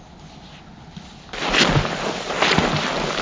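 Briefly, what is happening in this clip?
Footsteps of a walker on a mossy pine-forest floor strewn with needles and twigs.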